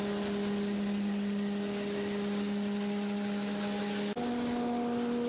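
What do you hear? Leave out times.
Pik Rite 290 self-propelled tomato harvester running under load.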